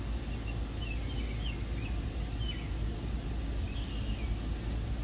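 Outdoor ambience: faint, short bird chirps every second or so over a steady low rumble, with a faint high note pulsing about twice a second.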